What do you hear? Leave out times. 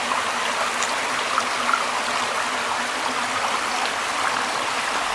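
Brook running: a steady, even rush of flowing water.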